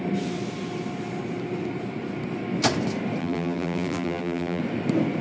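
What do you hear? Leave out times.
Automatic car wash heard from inside the car: the steady whir and rush of soft-cloth brushes and curtains sweeping over the foamed hood and windshield.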